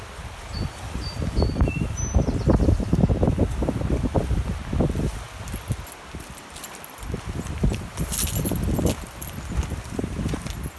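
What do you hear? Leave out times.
Footsteps crunching and sliding on loose rock scree while walking down a steep slope, uneven and irregular, with wind rumbling on the microphone.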